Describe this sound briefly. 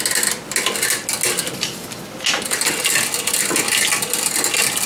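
Hand brace turning an auger bit into a wood block, giving a steady run of small clicks, creaks and crackles as the bit cuts the wood.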